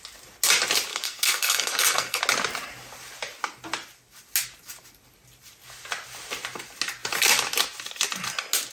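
Quick, light clicks and rattles in two spells, with a quieter gap between: a small container of aonori (dried green laver) being fetched, handled and shaken.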